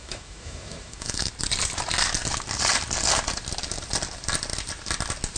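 Foil wrapper of a 2017 Donruss Optic baseball card pack being torn open and crinkled by hand as the cards are slid out. It is a faint, quick run of sharp rustles that starts a little under one and a half seconds in and eases off near the end.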